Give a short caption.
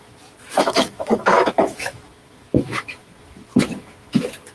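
Scattered soft knocks and rustles, irregularly spaced, of a person getting up from a desk chair and walking away across the room.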